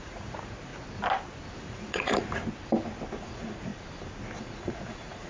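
Small handling sounds of a fountain pen and its glass ink bottle after filling: a brief rustle about a second in, then a quick cluster of sharp clicks and a single knock around two to three seconds in, with a few faint ticks after, as the bottle is being capped.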